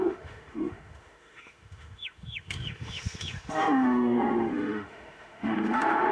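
Dromedary camel bellowing: a call tails off just after the start, then two long, loud, deep calls come about four and six seconds in, the first falling in pitch as it starts.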